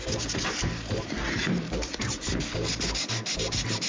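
A pad scrubbing the glass dome of an old explosion-proof lamp: a run of repeated scratchy rubbing strokes, with one harder stroke a little under two seconds in.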